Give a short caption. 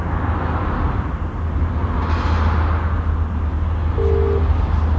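British telephone ringing tone heard through a phone's speaker as an outgoing call rings out unanswered.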